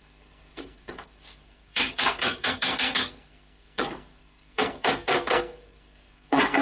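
Metal tools and steel parts clattering and knocking together in three quick runs of sharp clinks, the longest about one and a half seconds in, the next two about four and a half and six and a half seconds in.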